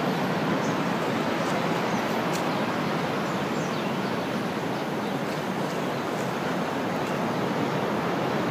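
Steady outdoor background noise, an even rushing hiss, with a few faint, short high chirps scattered through it.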